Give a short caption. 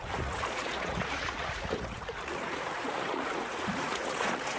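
Rushing river water around a canoe, with a wooden paddle splashing and pulling through the current.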